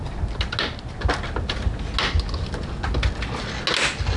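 Hard plastic clicking and tapping as an illuminated bowtie emblem is handled and pressed into a car's plastic grille, with sharper clicks about a second in, about two seconds in and near the end.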